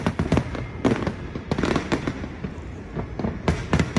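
Aerial fireworks bursting: loud bangs in quick clusters of several reports, one group about every second, with a denser run near the end.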